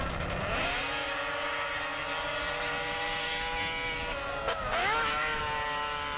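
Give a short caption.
Racing snowmobile engines at full throttle.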